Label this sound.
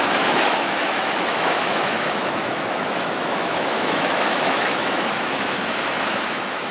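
waves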